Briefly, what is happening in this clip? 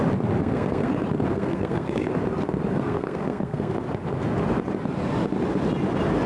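Aerial fireworks shells bursting one after another without pause: a dense, continuous rattle of pops and booms.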